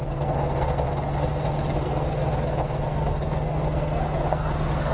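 Ultralight aircraft's two-stroke engine running steadily at a constant speed.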